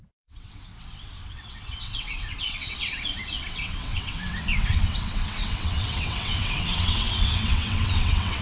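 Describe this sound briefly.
Small songbirds chirping and trilling.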